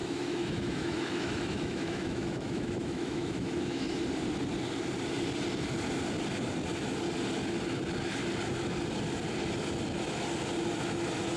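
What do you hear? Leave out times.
Boeing 787-8 Dreamliner's twin turbofan engines running at taxi power as the jet rolls past: a steady, even jet noise with a constant hum.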